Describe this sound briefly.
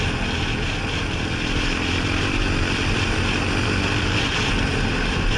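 Engine of an off-road bike or quad running steadily at speed, heard from a camera mounted on the machine, with heavy wind rush over the microphone.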